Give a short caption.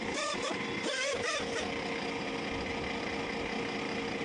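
Handheld pneumatic buffer running steadily with a high whine and hiss as it roughens the inside of a tubeless car tyre around the puncture.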